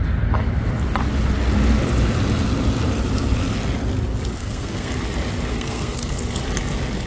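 Water pouring steadily onto garden plants and soil during watering, a little softer in the second half.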